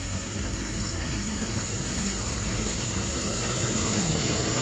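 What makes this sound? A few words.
engine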